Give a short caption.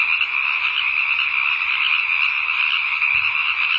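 Dense, steady chorus of many frogs calling at once, a night-time ambience.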